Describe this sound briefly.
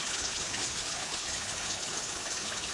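Garden fountain water splashing steadily into a pool, an even hiss with no break.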